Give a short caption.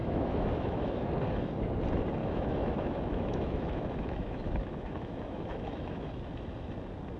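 Mountain bike ridden fast along a dirt singletrack: wind buffeting the camera microphone over the rumble of tyres on the trail.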